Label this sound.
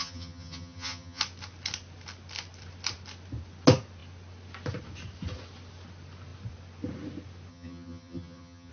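puzzle cube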